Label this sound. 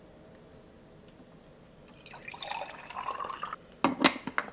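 pouring water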